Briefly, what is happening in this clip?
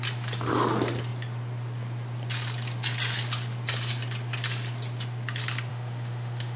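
Sea salt being ground from a small glass grinder over the roast.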